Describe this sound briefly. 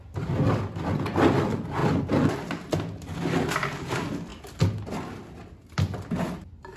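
Chunks of dry ice poured from an aluminium pot, clattering and thudding in quick irregular knocks onto a car's bare steel floor pan.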